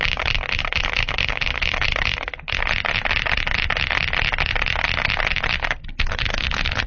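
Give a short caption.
Fast typing on a Feker Galaxy80 mechanical keyboard with Feker Marble White linear switches and PBT MDA-profile keycaps.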